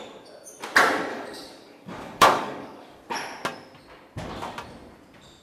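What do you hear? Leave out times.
Squash rally: a series of sharp cracks as the rackets strike the ball and the ball hits the walls of the court, about seven hits at an uneven pace, each echoing in the hall.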